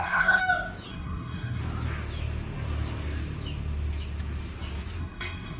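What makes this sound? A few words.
rooster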